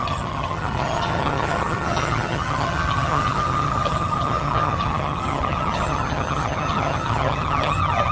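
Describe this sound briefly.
Several emergency sirens sounding together over a steady low rumble.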